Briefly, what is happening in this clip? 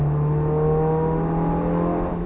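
Honda Civic EG6's B16A2 1.6-litre VTEC four-cylinder engine, heard from inside the stripped-out cabin, revving up under acceleration on track.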